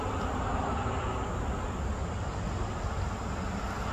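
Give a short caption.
Steady low rumbling background noise, with no distinct events.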